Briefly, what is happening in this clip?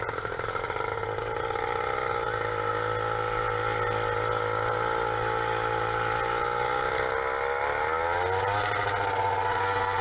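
YD100 two-stroke motorized-bicycle engine, fitted with a window piston, running.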